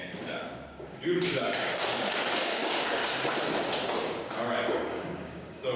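Dance shoes tapping and shuffling on a hardwood floor as salsa steps are danced, a quick run of sharp taps that starts about a second in and fades out near the end.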